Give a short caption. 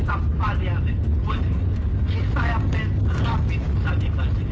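Voices talking over a loud, steady low rumble.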